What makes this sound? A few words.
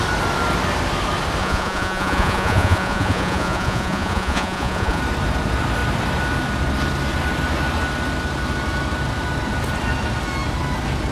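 construction machinery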